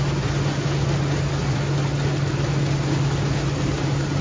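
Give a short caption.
Self-propelled combine harvester engine running at a steady drone while the machine cuts grain.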